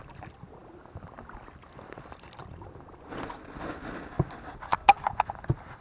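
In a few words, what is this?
oars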